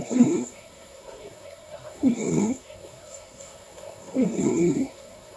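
Snoring in sleep: three snores evenly spaced about two seconds apart, each a short pitched breath lasting about half a second.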